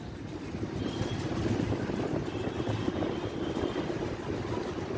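City bus running along a road, heard from inside the passenger cabin: a steady low engine and road rumble with surrounding traffic noise.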